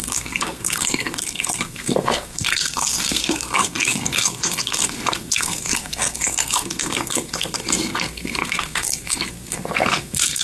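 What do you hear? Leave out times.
A man biting and chewing gorgonzola pizza topped with honeycomb, close to the microphone.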